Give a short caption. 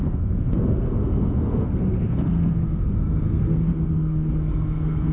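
BMW S1000RR's inline-four engine pulling through a corner sequence under heavy wind noise.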